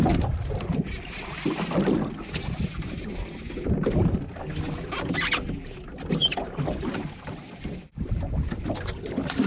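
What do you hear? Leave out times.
Wind buffeting the microphone and water slapping against a small boat's hull, with scattered irregular knocks and clicks.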